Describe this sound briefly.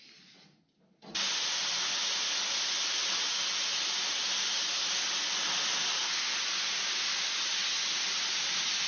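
Plasma cutter cutting steel diamond plate.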